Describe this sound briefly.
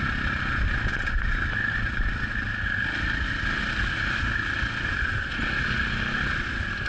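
KTM dirt bike engine running steadily under way over a rough dirt track, with a constant high drone. Wind buffets the microphone, and bumps from the track come through as irregular knocks.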